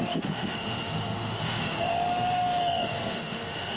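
Hydraulic pump of a radio-controlled Komatsu PC360 excavator model whining, its pitch bending up as it comes under load twice, near the start and again about two seconds in, over a steady high whine. Loose soil rattles briefly as the bucket is emptied at the start.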